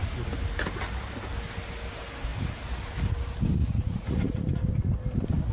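Wind buffeting the microphone in uneven low gusts, strongest about three and a half to four and a half seconds in, over a faint steady hum.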